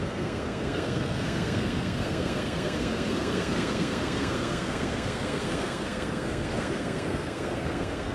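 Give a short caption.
Ocean surf breaking and washing across a flat rock platform, a steady rush of water, with wind buffeting the microphone.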